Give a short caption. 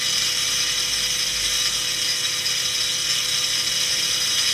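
Small electric drill running at raised speed, its 3 mm bit grinding a hole into a water-wetted ruby ball. A steady whir with a high gritty hiss and a constant thin hum.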